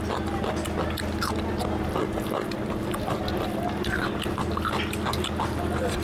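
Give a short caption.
Close-miked eating.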